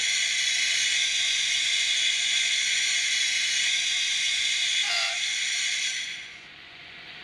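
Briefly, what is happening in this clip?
ESU sound decoder in a Roco N-scale BR101 model electric locomotive playing a loud hissing whine with several steady high tones through its tiny speaker.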